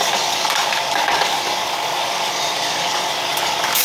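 Great Northern popcorn machine's kettle stirrer motor running steadily, its agitator turning freshly added kernels and salt in the heating butter, with a few sharp clinks about a second in and a short hiss near the end.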